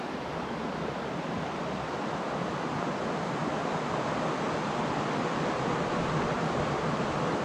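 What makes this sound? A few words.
river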